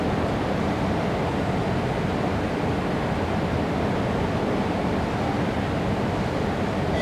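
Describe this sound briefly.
Steady rumble and hum of an underground MRT station platform behind platform screen doors.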